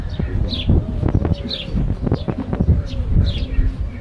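Small birds chirping: short, high, falling notes repeated about once a second. A few sharp knocks sound near the middle.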